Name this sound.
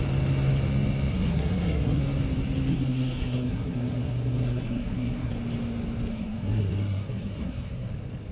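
motorcycle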